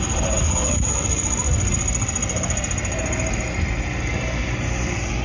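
Outdoor background noise: a steady low rumble under a constant high-pitched whine, with a single knock about a second in.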